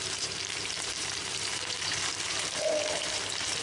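Marinated prawns sizzling and crackling in shallow oil in a non-stick pan over medium flame, with a spoon turning them. A brief tone sounds about three seconds in.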